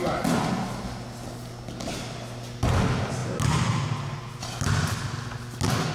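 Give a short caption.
Basketball bouncing on a gym floor.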